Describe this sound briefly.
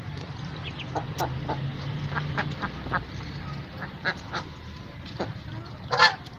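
Domestic geese feeding.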